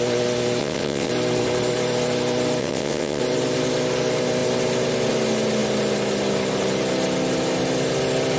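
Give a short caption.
Motorcycle engine running at a steady pitch, heard from a camera mounted on the bike, over a steady hiss.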